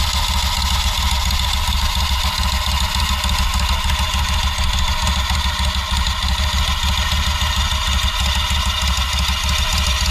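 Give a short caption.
A 20 hp Kohler Command V-twin lawn-tractor engine with custom-built headers, fitted to a home-built board-track motorcycle, idling steadily with an even, rapid exhaust pulse.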